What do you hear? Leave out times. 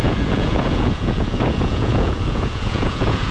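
Motorcycle riding along at steady speed, its engine rumble mixed with wind buffeting the action camera's microphone.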